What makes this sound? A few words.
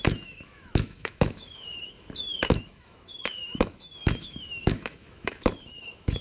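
fireworks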